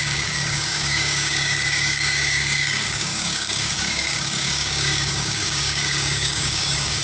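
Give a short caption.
Electric drill running steadily, its core bit grinding a hole through a glass window pane while water is poured on to cool it.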